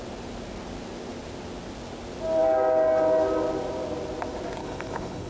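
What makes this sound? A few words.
train horn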